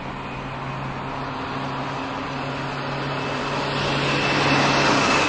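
Street traffic noise with a steady low engine-like hum, swelling louder near the end and then cutting off suddenly.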